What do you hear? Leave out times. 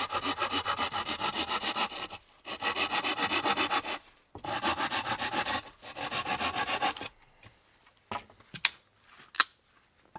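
Hand saw cutting through a wooden pole in about four quick bouts of back-and-forth strokes.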